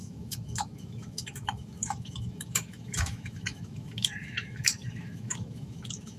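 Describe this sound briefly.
A person chewing a mouthful of Skittles Littles, tiny chewy fruit candies, with many small irregular mouth clicks over a steady low hum.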